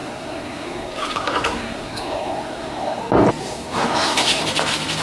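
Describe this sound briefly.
A few faint clinks of a glass mug.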